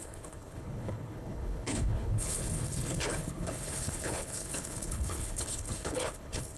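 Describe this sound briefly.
Chapati cooking on a hot pan, with a steady high sizzle. It is broken by several knocks and clicks from the pan and utensils as the bread is handled.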